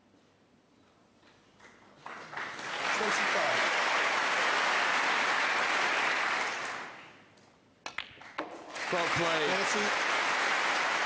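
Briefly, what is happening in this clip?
Snooker audience applauding in three bursts, with a single sharp ball click just before the first. The last burst is longer and louder.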